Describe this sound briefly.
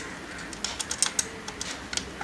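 Scattered small clicks and taps of metal on plastic as wires are worked onto the brass screw terminals of a plastic switchboard, with a few sharper knocks now and then.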